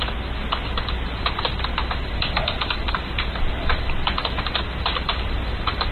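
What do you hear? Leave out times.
Computer keyboard being typed on: faint, irregular keystrokes in short runs, over a low steady hum.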